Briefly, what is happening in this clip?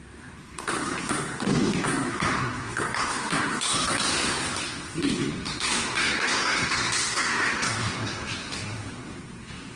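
Table tennis rally.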